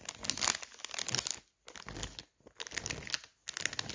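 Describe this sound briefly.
A shiny silver foil wrapper crinkled and crumpled between the fingers close to the microphone.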